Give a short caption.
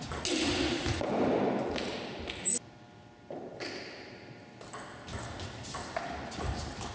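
Table tennis ball clicking off rackets and bouncing on the table through several rallies.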